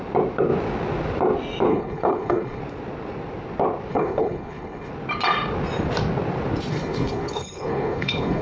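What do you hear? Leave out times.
Butcher's knife blade knocking on a wooden chopping block while slicing mutton leg meat.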